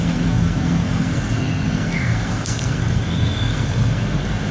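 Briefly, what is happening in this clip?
Sharp metallic clicks and taps of small metal regulator parts and tools being handled.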